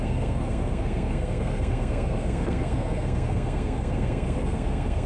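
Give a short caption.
Truck engine running steadily at a low idle, with no other distinct sound over it.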